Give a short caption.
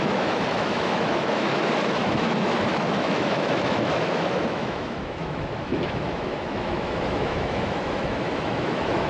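Ocean waves and whitewater rushing past a sailing catamaran's hulls in big following seas, with wind buffeting the microphone.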